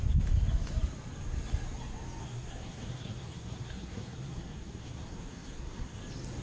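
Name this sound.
birds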